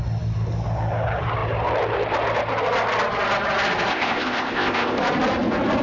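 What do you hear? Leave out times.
F-16 fighter jet's single turbofan engine making a pass.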